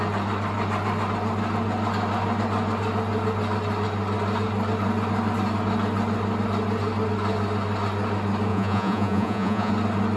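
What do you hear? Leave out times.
Optimum 3008 metal lathe running at its slowest spindle speed of 68 rpm, a steady low hum from the motor and drive, while an M8 tap is fed into mild steel.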